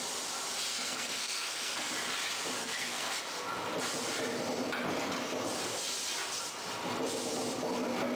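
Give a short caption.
Hot-forging machinery for socket head cap screws running loud: a constant hissing industrial din with occasional knocks.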